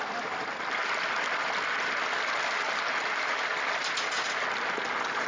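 Whole chickens deep-frying in a cast-iron cauldron of hot oil: a dense, steady sizzle of bubbling oil that grows louder about a second in.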